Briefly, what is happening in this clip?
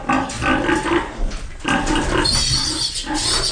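Pigs grunting loudly and repeatedly, the sow upset at her piglets being handled.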